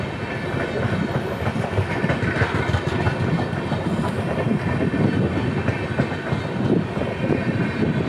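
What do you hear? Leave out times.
LHB passenger coaches of an Indian Railways express rolling past: a steady rumble of steel wheels on rail with clickety-clack over the rail joints.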